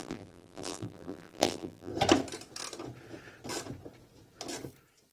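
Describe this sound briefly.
A wrench clicking and knocking in short, irregular strokes as the exhaust pipe's mounting nuts are tightened on a Vespa ET2 two-stroke scooter engine.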